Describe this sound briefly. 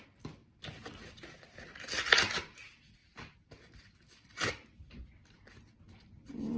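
Corrugated cardboard being torn by hand in several short rips.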